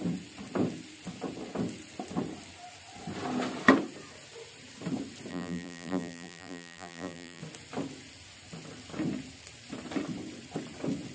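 A cleaver chopping fried egg and chilies on a thick round wooden chopping board. It makes a run of dull knocks, about two or three a second, with one sharper, louder knock about three and a half seconds in.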